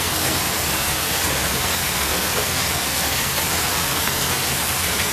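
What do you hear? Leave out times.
Steady rainfall, an even hiss with a few separate drops ticking close by.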